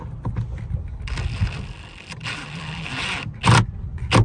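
Rustling and scraping as plastic console parts and wiring are handled, then a few sharp knocks in the last second.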